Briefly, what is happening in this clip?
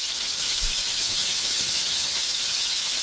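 Chopped onions sizzling steadily in hot oil in a frying pan.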